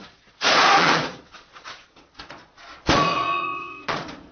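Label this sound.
power tool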